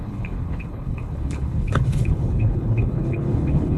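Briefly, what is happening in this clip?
In-cabin sound of a 2024 Nissan Altima's 2.5-litre four-cylinder with CVT on the move: a steady engine and road rumble.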